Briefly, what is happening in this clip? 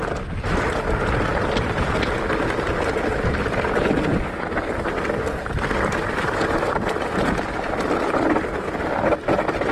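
Mountain bike riding over a rough, loose-stone track: continuous rumble and rattle of the tyres and bike over the stones, with scattered small knocks and wind on the microphone.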